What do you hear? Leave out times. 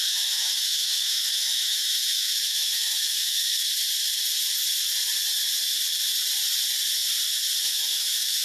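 Steady, unbroken chorus of insects in the forest canopy, a high shrill buzz.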